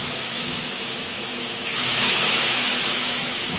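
Water thrown onto hot sauna stones, hissing into steam (löyly). A fresh ladleful lands about one and a half seconds in, the hiss swelling again and then slowly fading.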